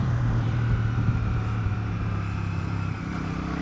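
Royal Enfield Shotgun 650's 648 cc parallel-twin engine running steadily under way, its note changing about three seconds in.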